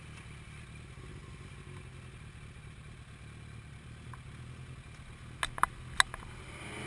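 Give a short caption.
Motorcycle engine heard from the rider's seat.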